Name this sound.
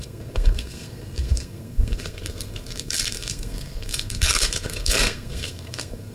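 foil card pack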